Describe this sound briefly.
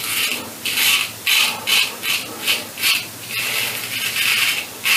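A 1907 Ever Ready Lather Catcher single-edge safety razor scraping through lathered stubble in about fifteen short strokes, each a faint crisp rasp: the audible feedback of the blade cutting the whiskers.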